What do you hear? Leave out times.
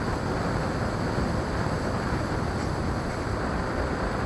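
Radio-controlled model airplane in flight, heard from its onboard camera: a steady rush of wind over the microphone with the propeller running.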